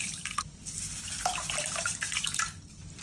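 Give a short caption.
Powdered washing soda (sodium carbonate) poured from a cup into a drum of water, with irregular small splashes and drips as it lands and sinks.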